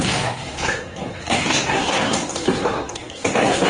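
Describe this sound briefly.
A hand sloshing and splashing in a basin of soapy water while scrubbing a toy under the surface, in irregular swishes and splashes.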